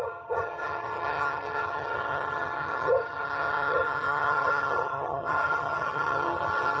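Diesel locomotive air horn of a GE C30M-3 blowing one long, steady blast as the train approaches. Dogs bark over it several times.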